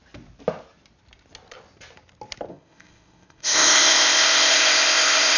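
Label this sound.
drill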